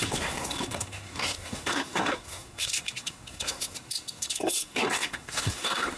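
Scattered small clicks and knocks on a wooden panel, then near the end a cordless drill-driver runs briefly, driving a screw into a concealed cabinet hinge.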